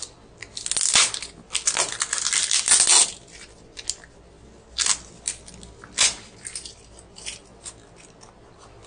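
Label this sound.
packaging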